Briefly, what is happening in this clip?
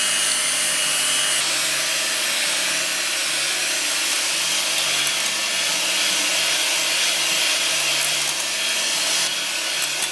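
Electric hand mixer running steadily at high speed, its wire beaters whipping cream in a glass bowl as the cream thickens into stiff whipped cream.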